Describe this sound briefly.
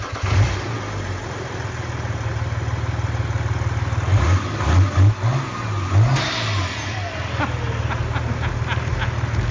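BMW M57D30TU2 straight-six turbodiesel starting for the first time.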